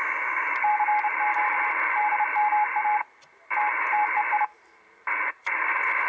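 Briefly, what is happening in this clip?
Kenwood TS-450S receiver hiss from its speaker, with a thin whistle tone keying on and off.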